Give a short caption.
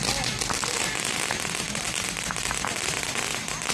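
Fireworks going off in a dense, unbroken run of rapid crackles and pops.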